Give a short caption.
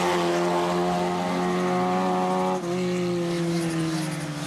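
A hillclimb competition car running hard at high revs.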